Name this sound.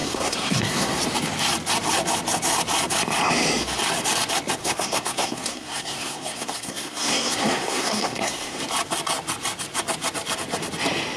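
rag wiping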